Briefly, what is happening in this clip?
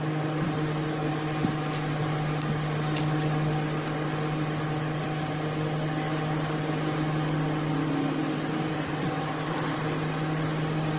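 A steady, even machine hum, like a small motor or appliance running.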